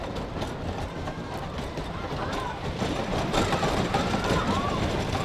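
On-board sound of the Viper wooden roller coaster's train rolling along its wooden track near the lift hill: a steady rumble with rattling from the wheels and cars. Faint voices can be heard behind it.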